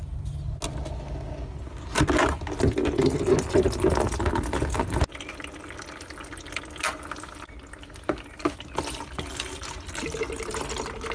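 Engine coolant draining from a loosened coolant hose at the water pump housing, dripping and then running steadily into a plastic bowl. In the first half, sharp clicks and knocks of a screwdriver working the hose's jubilee clip.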